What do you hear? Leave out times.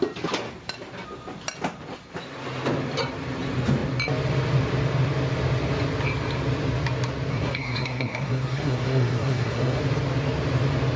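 Commercial ramen-kitchen sounds.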